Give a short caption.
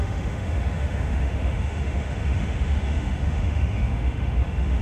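Steady low background rumble.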